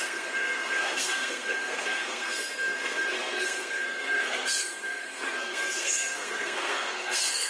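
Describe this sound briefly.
Double-stack intermodal freight cars rolling past.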